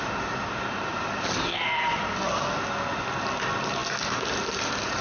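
Steady rushing of water running from a hose onto a wet stone floor, with a single sharp knock about a second in.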